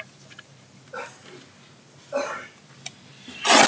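Sliding-blade paper trimmer cutting a strip off a cardstock panel: a short rasp of the blade running along its rail, ending in a sharp click, near the end.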